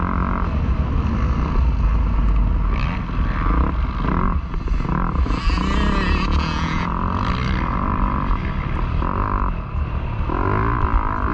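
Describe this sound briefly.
Yamaha YZ250F's four-stroke single-cylinder engine being ridden hard on a motocross track.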